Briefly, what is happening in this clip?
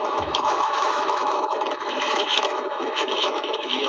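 Steady wind and sea noise on an open boat, with indistinct voices speaking underneath and a few light knocks.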